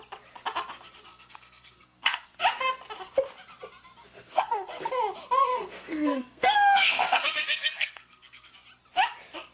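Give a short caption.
Babies laughing hard: hearty belly laughs in repeated bursts.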